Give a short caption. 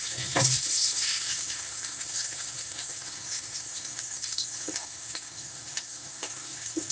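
Sliced bitter gourd (karela) frying in oil over high heat in a non-stick wok.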